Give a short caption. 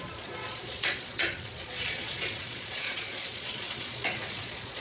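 Sliced leaf rolls with sesame seeds sizzling steadily in oil on a flat iron tawa.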